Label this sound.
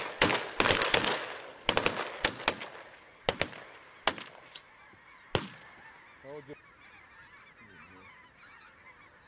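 shotgun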